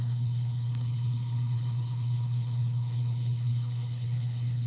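Steady low electrical hum, with a single sharp computer mouse click about a second in.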